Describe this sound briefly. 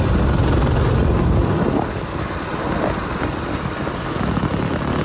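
Coleman minibike's small engine running as the bike rides along.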